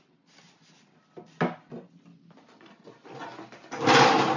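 A heavy solid-wood tabletop knocking a few times against a wooden table base, then scraping as it slides wood on wood over the base. The scrape builds about three seconds in and is loudest for about a second near the end.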